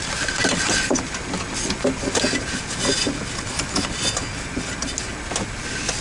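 A few faint, short clicks and light taps over a steady low hiss.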